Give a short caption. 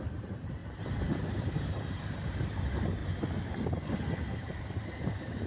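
Wind buffeting the microphone on a moving motorcycle, over the low rumble of the engine and tyres on the road.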